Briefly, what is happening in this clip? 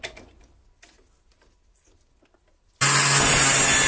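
A few faint clicks as a grinding disc is handled on the spindle.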